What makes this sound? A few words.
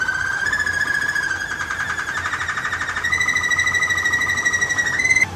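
canary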